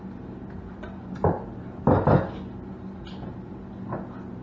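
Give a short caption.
Objects being handled and set down on a wooden workbench: a series of sharp knocks and clatters.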